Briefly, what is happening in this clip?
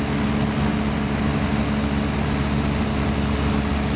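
Small aircraft's engine and propeller droning steadily, heard inside the cabin: a constant low hum with steady tones above it.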